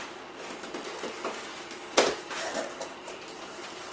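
Blade slitting packing tape along the top of a cardboard box, with faint scratching and a few small ticks, and one sharp crack a little over two seconds in as the box is opened.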